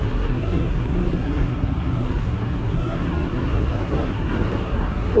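Road traffic in a stopped jam: car and motorcycle engines running at idle under a steady low rumble.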